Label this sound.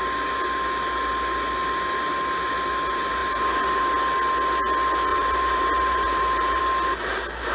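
radio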